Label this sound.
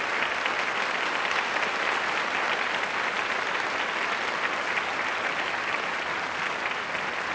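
audience applause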